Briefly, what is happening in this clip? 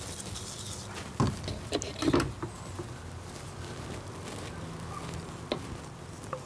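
PVC pipe and caps being handled and fitted together while the caps are cemented on, giving a few light knocks and clicks.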